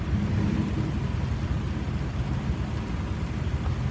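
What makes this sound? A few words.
backup alarm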